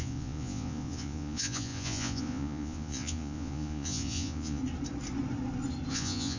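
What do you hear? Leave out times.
Sun conures' beaks and feet scratching, nibbling and clicking on a hanging woven-fibre nest ball: irregular small clicks and scrapes over a steady low background hum.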